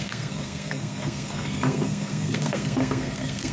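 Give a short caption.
Meat grinder running, crunching crumbly green balls to powder with dense crackling and clicking.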